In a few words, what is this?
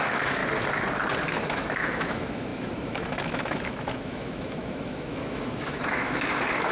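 applause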